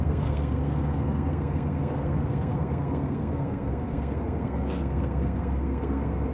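Steady cabin roar of an Airbus A319 in flight: jet engine and airflow noise heard from inside the cabin, with a constant low hum underneath.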